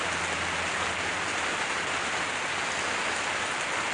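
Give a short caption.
Light, steady rain falling on leaves and conifer foliage: an even hiss dotted with sharp ticks of single drops.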